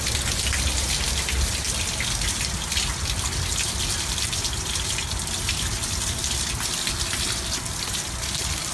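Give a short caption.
Water gushing from the drain-plug opening of a 6-gallon RV water heater and splashing onto gravel, the pressure relief valve open. The flow eases steadily toward a trickle as the tank empties.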